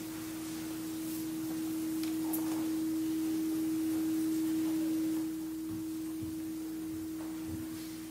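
A single steady, pure tone, swelling slowly for about six seconds, then dropping suddenly and lingering more faintly, with a few faint low knocks near the end.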